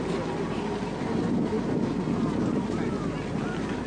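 Steady low rumble under faint outdoor crowd chatter, the rumble swelling for a second or two in the middle.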